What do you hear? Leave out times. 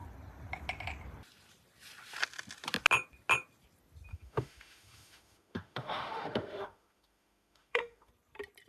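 Glass jars and a ladle clinking.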